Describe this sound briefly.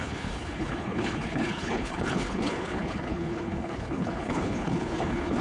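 Loco-hauled passenger train of Mk3 coaches rolling past, the wheels clicking over rail joints, growing louder as the Class 67 diesel locomotive pushing at the rear comes by with its EMD two-stroke V12 engine working.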